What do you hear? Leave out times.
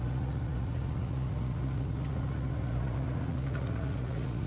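John Deere 26G compact excavator's diesel engine running steadily under work.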